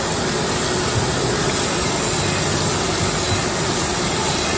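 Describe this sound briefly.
Crankshaft grinder running steadily, its wheel grinding a main journal of a Buick 3.8 V6 crankshaft under a flow of coolant, a constant hiss over a low machine hum. The journal is in the last few thousandths before its finished size.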